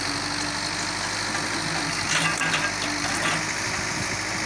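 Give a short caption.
Case backhoe loader's diesel engine running steadily, its note shifting under hydraulic load as the backhoe arm and bucket push soil back into a trench. Short, scattered clatters of earth and stones come throughout.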